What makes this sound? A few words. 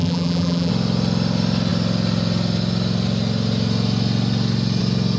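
riding mower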